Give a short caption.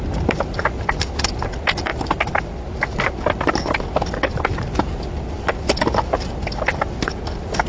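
Small wooden jigsaw puzzle pieces clicking and tapping as they are picked up, shuffled and set down on a cork board.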